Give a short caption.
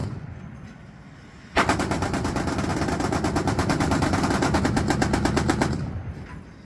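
A Quad 50 mount's four .50-calibre M2 Browning heavy machine guns firing in bursts.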